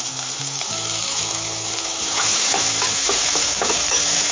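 Chopped ginger, garlic, green chilli and onion sizzling in hot oil over a high flame. The sizzle grows louder a little over two seconds in, with a spatula clicking and scraping against the pan as it is stirred.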